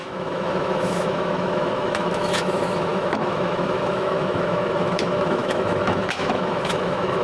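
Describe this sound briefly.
Oxy-acetylene torch flame hissing steadily while melting and pouring a gold alloy from a crucible.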